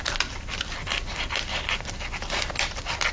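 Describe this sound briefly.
Stiff white paper crinkling and tearing as it is bitten and chewed: a string of irregular sharp crackles.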